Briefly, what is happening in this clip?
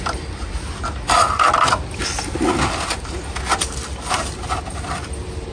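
Light clicks and scrapes of battery cables and terminal clamps being handled at a car battery.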